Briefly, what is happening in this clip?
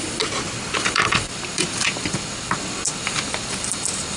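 LEGO plastic pieces being handled and pressed together: faint, irregular clicks and snaps.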